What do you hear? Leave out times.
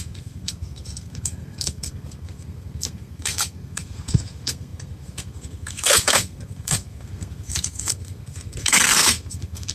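Plastic tape being pulled off a roll and wound around a tree's root ball, in about eight short tearing pulls.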